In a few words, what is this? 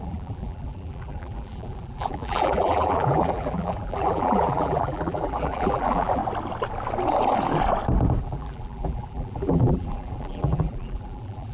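kayak paddle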